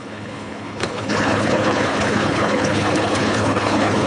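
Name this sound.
impact driver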